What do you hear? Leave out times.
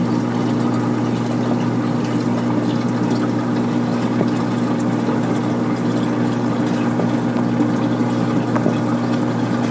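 Saltwater aquarium sump running: steady trickling and splashing of water, with a constant hum from the pump underneath.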